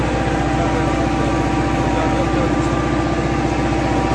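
Massey Ferguson 385 tractor's four-cylinder diesel engine running steadily under way, heard from the driver's seat as a loud, even chugging drone.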